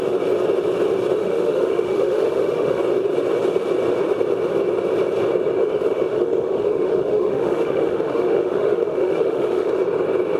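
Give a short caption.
Waste oil drip burner burning on forced air from a 12-volt bilge blower: a steady, unchanging rush of flame and blown air.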